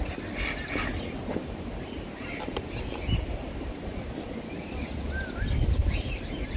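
Aviary birds chirping and calling: scattered short high chirps and quick falling notes, with a short up-and-down whistled note about five and a half seconds in, over a low rumble.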